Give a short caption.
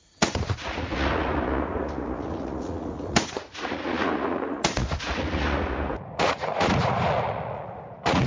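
AUG A3-CQC bullpup assault rifle firing on full auto: short bursts, each with a long ringing echo.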